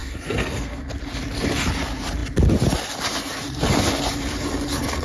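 Handling noise from a paper towel being rustled close to the microphone, with a loud dull thump about two and a half seconds in and a softer one near four seconds.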